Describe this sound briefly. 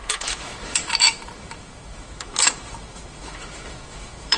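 Plasma-cut steel bracket clinking and scraping against the bolts on the side of a tractor engine as it is fitted over them by hand: a scatter of light metallic clicks.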